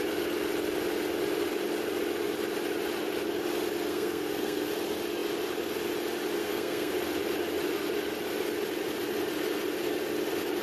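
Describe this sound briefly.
1/16 scale radio-controlled model tanks driving: a steady engine-like drone with the whine of their electric drive gearboxes and the running of their tracks on pavement.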